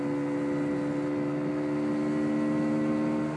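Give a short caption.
MZ ETZ 250's single-cylinder two-stroke engine pulling under way.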